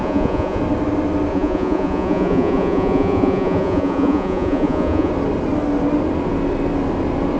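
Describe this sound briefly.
Kubota tractor's diesel engine working under load at steady high revs while it pulls on tow straps to free a stuck skid steer. The pitch sags and shifts slightly a few times as the load changes.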